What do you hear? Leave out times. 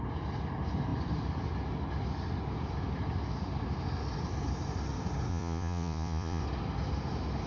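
Freight train passing: a CSX diesel locomotive's engine runs with a steady low rumble over the rolling noise of wheels on rails.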